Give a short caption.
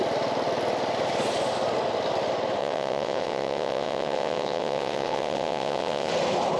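Small motor scooter engine running steadily while riding through street traffic, with wind and road noise.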